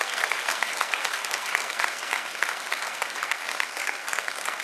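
Audience applauding, a dense patter of many hands clapping that eases slightly toward the end.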